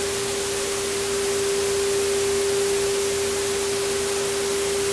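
A steady, pure mid-pitched test tone from the Marconi 201A tube radio's speaker: the signal generator's modulation tone coming through the set. It grows a little louder about one and a half seconds in as an IF transformer trimmer is peaked during alignment.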